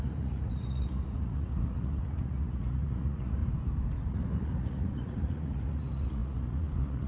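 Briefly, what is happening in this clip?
Outdoor park ambience.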